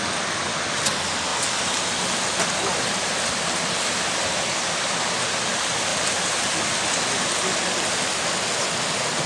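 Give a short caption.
Shallow stream running over stones: a steady rushing hiss.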